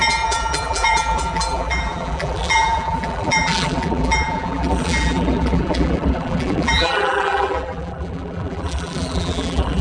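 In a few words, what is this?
train horn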